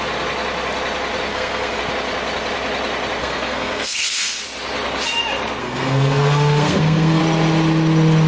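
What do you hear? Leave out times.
Rear-loading garbage truck.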